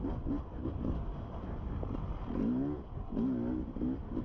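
Enduro dirt bike engine revving up and down as it is ridden over rough trail, with two clear throttle swells past the middle, over a constant rush of wind and ground noise.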